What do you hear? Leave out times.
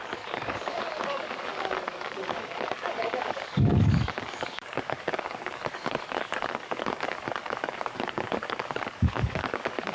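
Steady rain, many small drops striking close by in an irregular stream of ticks.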